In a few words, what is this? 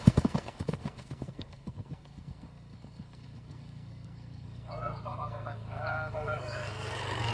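horse hooves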